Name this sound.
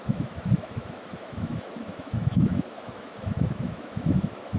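microphone noise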